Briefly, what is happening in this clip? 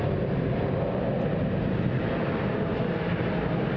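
Jet engines of a Boeing 767-300 freighter during touchdown and landing rollout on the runway, a loud, steady rumble that holds its level throughout.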